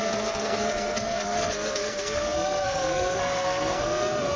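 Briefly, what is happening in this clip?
FPV drone's motors whining close up, their pitch wavering up and down with the throttle, over drift cars' engines revving in repeated rising sweeps and tyres squealing.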